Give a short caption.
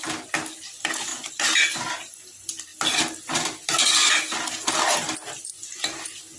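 Metal spoon stirring and scraping through thick brinjal masala curry in a metal pan, in irregular strokes with sharp clinks of metal on metal.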